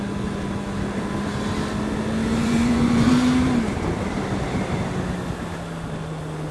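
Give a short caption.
Suzuki Bandit 650's inline-four engine under way.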